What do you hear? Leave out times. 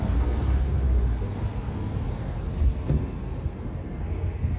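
Street traffic.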